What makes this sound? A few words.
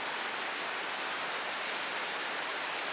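river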